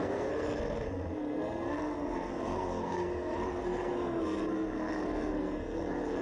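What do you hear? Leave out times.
Car engines revving hard.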